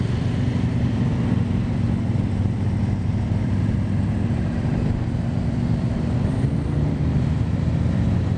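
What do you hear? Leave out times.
Motorcycle engine running steadily at cruising speed, as heard from the rider's own bike, over a steady rush of wind.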